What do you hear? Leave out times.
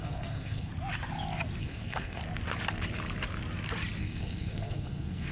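Outdoor insect chorus: a steady high trill pulsing evenly, with scattered short bird chirps and a few sharp clicks.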